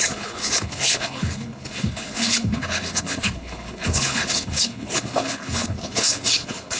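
Magic: The Gathering trading cards being slid and flipped through by hand, with faint, irregular rustles and soft flicks of card stock.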